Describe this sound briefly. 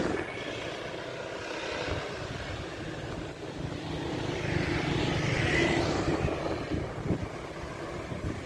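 Motor scooters and other road traffic passing one after another, each engine swelling and fading away over a steady low rumble.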